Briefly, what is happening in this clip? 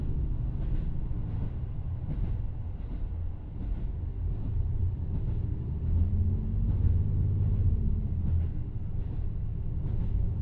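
Inside the passenger cabin of a KiHa 150 diesel railcar running at about 55–59 km/h: the single Komatsu turbocharged diesel engine (N-KDMF15HZ, 450 PS) drones steadily under the floor, and the wheels clack over rail joints.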